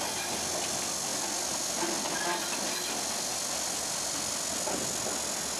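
GM EMD G16 diesel-electric locomotive running as it passes slowly, a steady engine rumble with a loud steady hiss over it.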